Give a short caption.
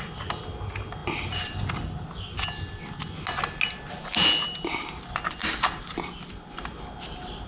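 Scattered metallic clicks and clinks of drum-brake shoes and their return springs being handled and fitted onto the brake backing plate of an ATV's front drum brake.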